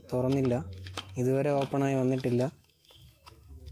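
A stone striking a clump of raw oyster shells, sharp knocks near the start and about a second in, then a few lighter taps as the shells are cracked apart, under a man's voice talking in the first half.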